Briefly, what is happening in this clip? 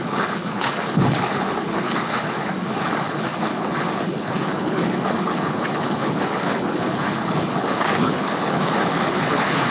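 Cone firework fountain burning.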